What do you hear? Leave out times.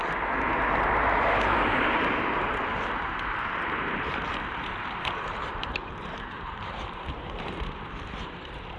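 A car passing on the road alongside.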